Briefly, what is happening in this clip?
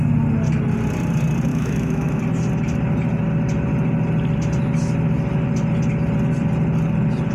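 Inside a diesel passenger train running at speed: the steady drone of its underfloor engine and the rumble of wheels on the rails.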